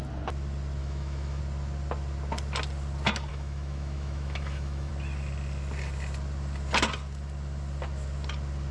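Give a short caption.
Mini excavator's diesel engine idling steadily, with scattered metal clicks and clanks as an attachment is worked onto the quick coupler and its hydraulic hoses are handled.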